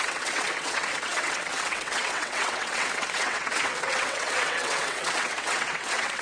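Live audience applauding steadily, dense clapping without a break.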